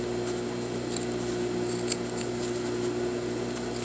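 Sewing scissors making a few faint small snips as the blade tips clip into the corner of a welt-pocket opening, over a steady low hum.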